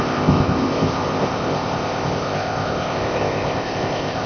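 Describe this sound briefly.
2012 Rheem 4-ton heat pump's outdoor unit running steadily in cooling mode: the even rush of the condenser fan with a steady hum under it.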